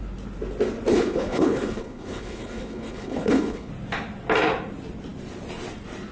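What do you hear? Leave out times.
A cardboard shipping package being opened and handled by hand.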